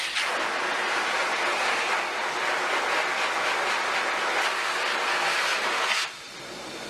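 Pet grooming dryer (hose-type blower) running on its low power setting, a steady rush of air from the hose that drops to a quieter level about five and a half seconds in.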